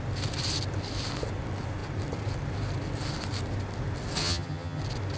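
Scattered soft keystrokes on a computer keyboard as a word is typed, a few short clicks spread over the first few seconds, over a faint steady low hum.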